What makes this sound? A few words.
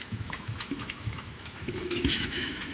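dog claws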